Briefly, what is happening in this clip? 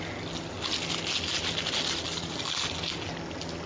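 Plastic cling wrap crinkling in short spells as it is peeled off and handled around a cream-filled fruit sandwich.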